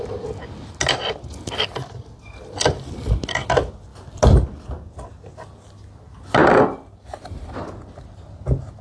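A screwdriver and loose metal parts clinking, knocking and scraping against the cast-aluminium casing of a Tufftorq K46 hydrostatic transaxle as it is taken apart on a wooden bench. The sounds come in an irregular scatter; the loudest are a sharp knock about halfway through and a longer scraping clatter a couple of seconds later.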